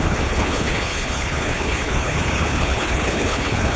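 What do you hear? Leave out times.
Steady rushing noise with a low hum underneath and no distinct events.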